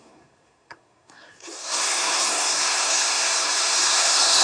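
Cordless drill spinning up with a short rising whine about one and a half seconds in, then running steadily at full speed as a small 1/8-inch bit drills a pilot hole through a thin metal box. A faint click comes before it.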